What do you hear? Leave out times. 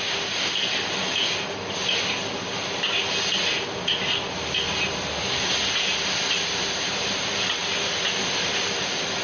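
Sliced onion and mushrooms sizzling in hot oil in a wok, with a metal wok ladle scraping and tossing them against the pan in repeated strokes.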